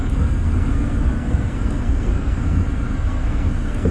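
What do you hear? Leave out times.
Car engine idling, heard from inside the cabin as a steady low rumble.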